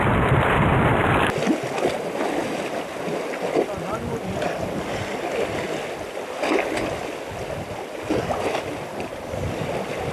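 Wind rumbling on the microphone for about a second and a half, cutting off suddenly. Then a faint, steady outdoor hush of wind and sea with a few brief faint sounds.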